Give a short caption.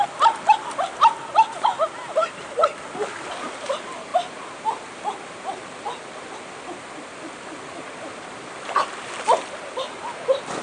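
Steady rushing of river water.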